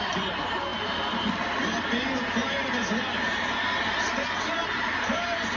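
Football broadcast audio playing faintly in the room: a commentator talking over steady stadium crowd noise.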